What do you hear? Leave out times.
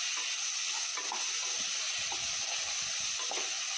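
Chopped onions sizzling in hot oil in a pressure cooker, stirred with a wooden spatula that scrapes the pot and knocks against it lightly a few times.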